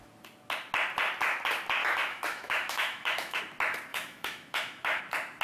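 A small group clapping in a room, sharp, even hand claps at about four a second, starting about half a second in and running on until just before the end.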